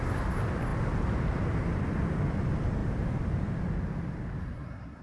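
Boeing 777-200LR's GE90 turbofans at takeoff thrust on climb-out, a steady deep rumble. It fades over the last second or so, then cuts off sharply.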